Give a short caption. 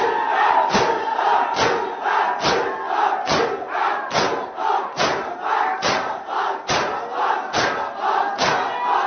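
A crowd of mourners chanting a noha together.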